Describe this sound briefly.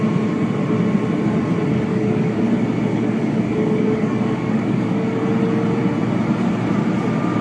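Edmonton LRT light-rail car running at speed, heard from inside the passenger cabin: a steady rumble of wheels on rails with a faint whine held at a constant pitch.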